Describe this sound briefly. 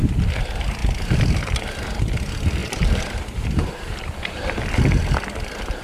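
Specialized Fuse hardtail mountain bike rolling down a dry dirt singletrack: tyres on dirt with the frame and drivetrain rattling over bumps. Uneven wind buffets the microphone throughout.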